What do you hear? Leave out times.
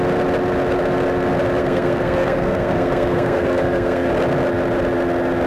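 Honda CG 125 Fan's single-cylinder four-stroke engine held wide open at top speed, about 140 km/h, a steady high-revving drone that stays at one pitch. Heavy wind rushes over the microphone. The bike is stock but runs without its air filter.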